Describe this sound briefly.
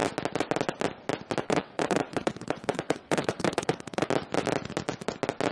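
Fireworks display: a dense, rapid, unbroken string of bangs and crackles as many comets are fired into the air and break into stars.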